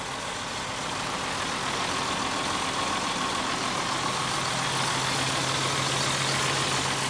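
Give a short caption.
John Deere 6830 tractor's six-cylinder diesel engine idling steadily.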